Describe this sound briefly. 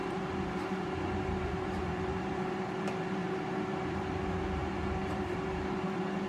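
Moulinex air fryer running empty while it preheats: a steady fan hum with a constant low tone, and a few light clicks over it.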